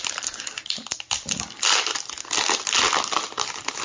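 Foil wrapper of a Yu-Gi-Oh booster pack being torn open and crinkled by hand, in a run of irregular crinkling bursts, loudest about two and three seconds in.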